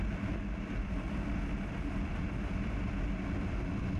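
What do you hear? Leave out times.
Honda motorcycle engine running steadily at cruising speed, a constant hum with no gear changes, mixed with wind rush and rumble on the chest-mounted camera's microphone.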